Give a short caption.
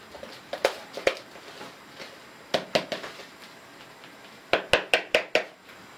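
Dry spice powders being mixed by hand in a plastic tub: scattered scrapes and knocks on the tub.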